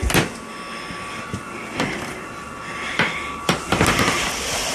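A few scattered knocks and thumps, the loudest about a third of a second in and several more close together near the end.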